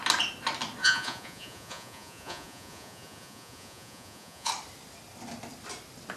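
Metal woodworking clamps clicking and clattering as they are adjusted and tightened: a quick flurry of clicks in the first second and a half, then scattered single clicks, the sharpest a little under five seconds in.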